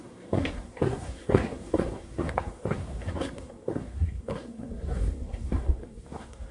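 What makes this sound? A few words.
footsteps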